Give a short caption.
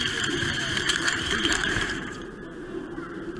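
Running noise of a model train carrying an onboard camera as it rolls along the layout's track, a steady whir over the murmur of voices in an exhibition hall.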